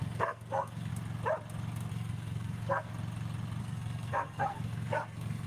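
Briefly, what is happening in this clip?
A dog barking over and over in quick runs of several barks, over the steady low running of a dump truck's engine as the truck tips its bed of logs.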